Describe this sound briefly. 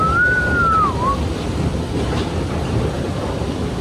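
London Underground Jubilee line train running, a steady loud rumble.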